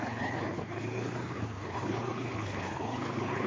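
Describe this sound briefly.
ATV engine running under way on a dirt track.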